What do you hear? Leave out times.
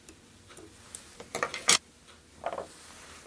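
Small fly-tying tools handled at the bench.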